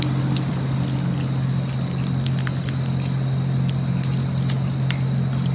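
Cooked shrimp being peeled by hand: scattered small cracks of shell and wet squishes, over a steady low hum.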